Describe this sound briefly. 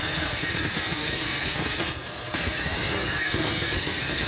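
Angle grinder's abrasive disc grinding the hardened steel of an old file clamped in a vise, shaping it into a knife blade: a steady high motor whine over harsh grinding noise.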